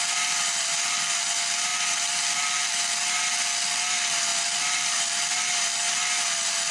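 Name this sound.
cordless screwdriver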